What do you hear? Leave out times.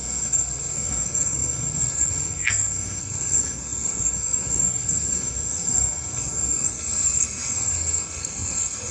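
Monkey tree frog (Pithecopus nordestinus) calling.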